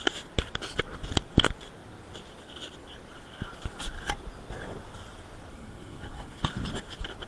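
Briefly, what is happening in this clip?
Handling noise from a hand-held camera.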